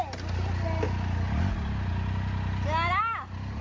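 Triumph Tiger three-cylinder motorcycle engine idling steadily, with a brief blip in revs about one and a half seconds in.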